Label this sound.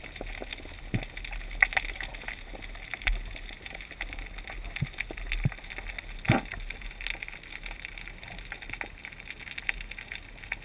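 water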